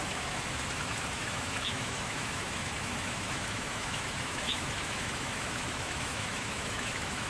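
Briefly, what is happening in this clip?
Steady rush of a fast-flowing stream.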